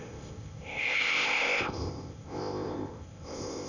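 A man breathing heavily: one long, loud, hissing breath about a second in, then two softer breaths.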